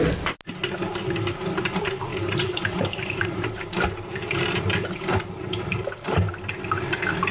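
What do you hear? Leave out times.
Drip coffee maker brewing, a thin stream of coffee trickling into a ceramic mug over a steady low hum.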